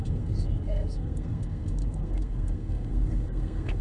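Inside a moving car: a steady low rumble of engine and tyres on the road as the car drives slowly.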